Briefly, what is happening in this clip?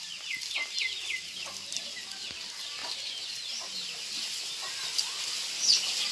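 Birds chirping: a dense, steady chatter of short falling chirps, with some lower clucking sounds and a few sharp clicks.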